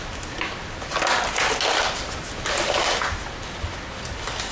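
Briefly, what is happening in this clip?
Fingers picking at and tearing open a white mailing envelope, giving short, scattered bursts of crinkling and ripping.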